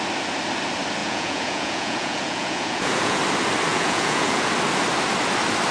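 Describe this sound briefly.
Travertine waterfalls.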